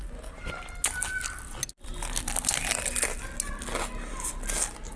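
Close-up crunching and chewing as a Kurkure-coated burger is bitten into, with sharp crackly crunches, the loudest about a second in and again just after the middle.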